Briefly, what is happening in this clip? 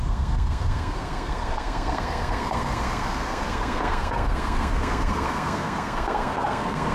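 Steady city road traffic: a continuous rush of cars passing, with low rumbles swelling and fading several times.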